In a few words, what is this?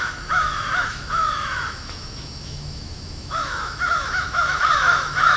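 animal call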